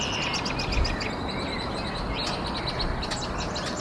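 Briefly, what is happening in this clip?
Small songbirds chirping and twittering in short high calls scattered throughout, over a steady hiss of outdoor background noise.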